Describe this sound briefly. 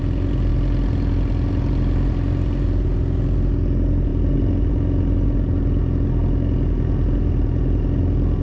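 A vehicle's engine running at a steady pitch over a heavy low rumble.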